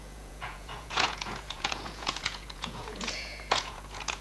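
Irregular light clicks and taps of hands working at small things on a tabletop, coming in quick clusters from about a second in, over a steady low mains hum.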